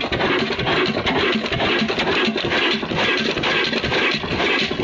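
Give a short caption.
Old Ruston Hornsby 22 HP diesel oil engine running, a fast, even mechanical knocking from the engine and its spinning flywheel.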